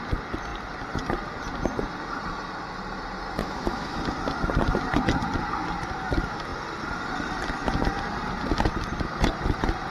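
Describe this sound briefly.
Rental go-kart heard from on board while racing: a steady motor whine that wavers with speed through the corners.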